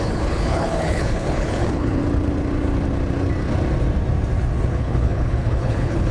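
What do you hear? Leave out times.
Motorcycle engine running while being ridden, its pitch climbing and dropping back several times as the rider accelerates and changes gear, under steady wind and road noise.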